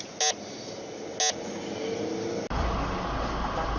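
Two short, loud beeps about a second apart, continuing a regular once-a-second series. A little under three seconds in they cut off abruptly, replaced by a steady low rumble of vehicle and road noise.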